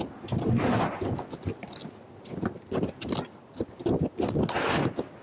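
Wooden roofing batten strips clattering and knocking as roofers handle and fasten them on a roof deck: a quick, irregular run of clicks and knocks, with two longer rattles about half a second in and near four and a half seconds in.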